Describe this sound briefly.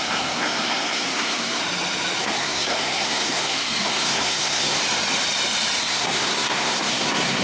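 Polish Ol49 steam locomotive (Ol49-59) rolling slowly past, its steam hissing and growing louder as it draws close, with a few sharp clicks.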